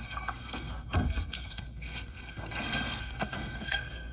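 Scattered light clicks, taps and knocks of hand work on engine-bay parts as a line is being unclipped for removal, with a few sharper clicks about a second in and again near the end.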